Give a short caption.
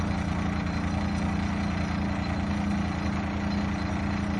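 Excavator-mounted hydraulic vibro plate compactor running, its plate vibrating rapidly against the ground, over the steady hum of the excavator's engine and hydraulics.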